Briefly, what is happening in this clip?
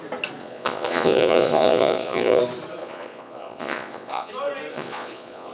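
Sharp knocks and clacks of the ball and plastic players on a Rosengart foosball table during a rally.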